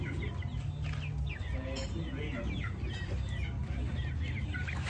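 Chickens clucking and peeping: many short high calls in quick succession, over a low steady rumble.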